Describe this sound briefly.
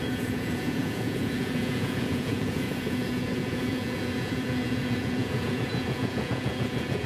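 Freight train's covered hoppers and tank cars rolling past on steel rails.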